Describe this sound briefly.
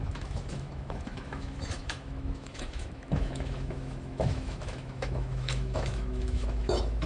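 Footsteps crunching over rubble and broken glass, with scattered clinks and knocks.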